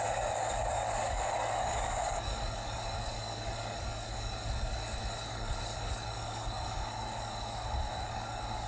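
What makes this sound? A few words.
jet engine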